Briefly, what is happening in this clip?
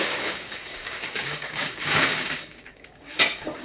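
Snack packets and small cardboard boxes being handled and sorted: crinkly rustling with a few short knocks.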